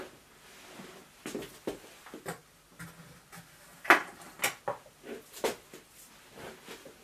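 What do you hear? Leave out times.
Hard objects being handled and set down: an irregular series of clicks, knocks and clatter.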